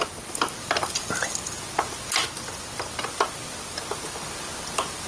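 Light, irregular metallic clicks and ticks of a flare wrench and 12 mm lock nut on a Yamaha FZ6 swingarm chain adjuster, as the wrench is held on the adjuster and the nut is turned by hand. One sharper click comes a little before the middle.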